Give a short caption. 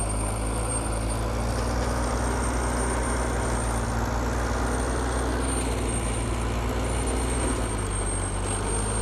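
Heavy diesel engine of earthmoving machinery running steadily.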